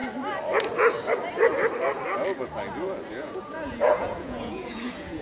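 A dog yipping and barking several times in short rising-and-falling calls, mixed with people's voices.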